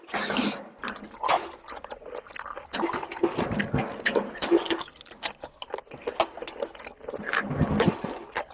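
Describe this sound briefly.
Wet chewing and lip smacking of someone eating rice and spicy chicken curry by hand, with irregular sticky clicks and squelches of the saucy food in mouth and fingers.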